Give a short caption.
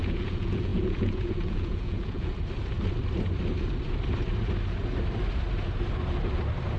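Bicycle tyres rolling over a packed gravel path, a steady crunching hiss, with a low rumble of wind on the microphone.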